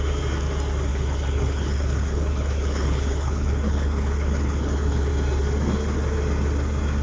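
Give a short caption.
Diesel engines of a crawler excavator and a bulldozer running at close range, a steady, heavy low drone with no marked revving or knocks.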